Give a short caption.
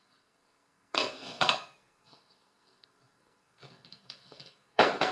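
A metal pudding mould set down inside a stainless steel pot and the pot's glass lid put on: several separate metallic clanks with a short ring.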